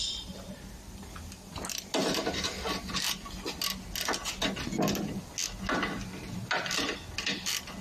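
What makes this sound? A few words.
ratchet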